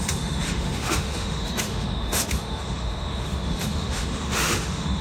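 Shovels scraping and chopping into dirt several times in uneven strokes, over a steady chirring of crickets.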